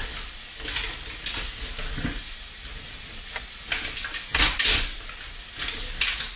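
Onions and herbs sautéing in olive oil, sizzling steadily in a frying pan, with a few knocks and clatters of kitchen utensils, the loudest about five seconds in.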